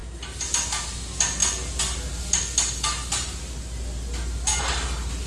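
Metal spatula clanking and scraping on a flat-top griddle: about seven sharp clanks spread through, over a steady low hum.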